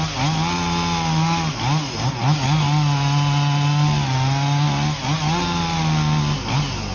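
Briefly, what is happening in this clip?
Large two-stroke chainsaw with a long bar running at full throttle while cutting through a thick tree trunk. Its engine pitch dips and recovers again and again as the chain bogs under load in the cut.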